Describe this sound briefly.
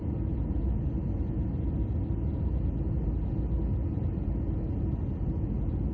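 An engine running steadily as a constant low drone, with a faint thin steady tone above it.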